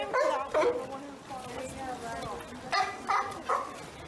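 Sea lions barking: a quick run of three barks at the start, then another three near the end.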